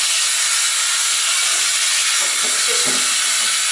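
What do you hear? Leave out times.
Handheld shower head spraying water in a steady hiss onto a tiled shower floor and a wet kitten.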